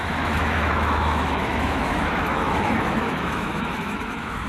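A car driving past on the road, its tyre and engine noise swelling about half a second in and then slowly fading away.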